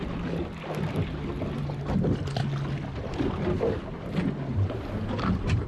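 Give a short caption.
Boat's outboard motors running with a low, steady hum that shifts in pitch now and then, with wind on the microphone and a few short knocks and splashes.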